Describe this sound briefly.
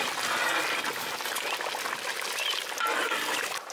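Metal ladle stirring a thick, boiling masala gravy in a large metal pot.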